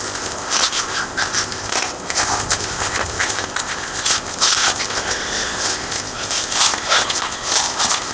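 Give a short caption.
Small scissors snipping along a padded paper mailer in irregular cuts, with the envelope crinkling as it is handled and pulled open.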